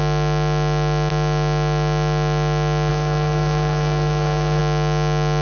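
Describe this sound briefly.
Steady electrical mains hum with a buzzy stack of overtones.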